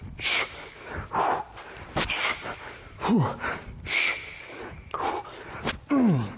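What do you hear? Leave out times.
A man breathing hard from exertion.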